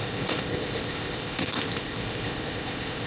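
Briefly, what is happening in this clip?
Small plastic LEGO bricks clicking as they are pressed together and set down, a few separate clicks.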